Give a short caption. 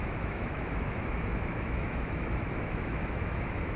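Steady outdoor rushing noise with a strong low rumble, even and unbroken, with no distinct events in it.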